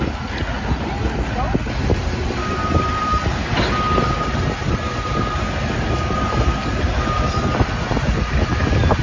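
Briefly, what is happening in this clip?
Wind buffeting a moving phone microphone during a bicycle ride, a steady gusty rush heaviest in the low end.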